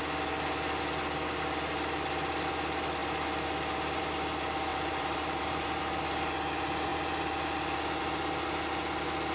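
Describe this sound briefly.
The Deutz diesel engine of a Metso Norberg CV 100 screening plant running at a steady speed, a continuous mechanical drone.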